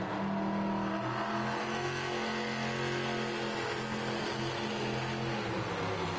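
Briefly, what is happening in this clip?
V-8 engine of a modified pulling tractor running hard at high revs while pulling a weight-transfer sled, its pitch sagging and recovering a few times under the load.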